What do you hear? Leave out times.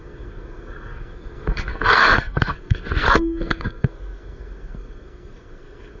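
Historic tram running with a steady low rumble.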